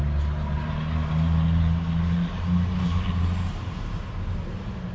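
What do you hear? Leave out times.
A low rumble that swells and eases.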